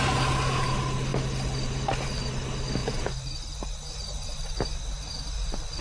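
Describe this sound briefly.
A car driving up and pulling to a stop.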